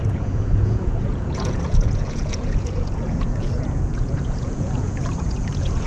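Kayak paddle strokes: blades dipping and dripping into the water, with wind rumbling on the microphone. One short thump about two seconds in is the loudest sound.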